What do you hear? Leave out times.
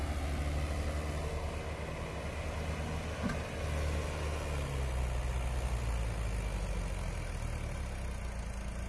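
Diesel engines of a Mahindra 575 DI tractor and a JCB backhoe loader running hard together, loud and steady, while the loader pushes the tractor's mud-stuck trolley. The engine note shifts up and down a few times.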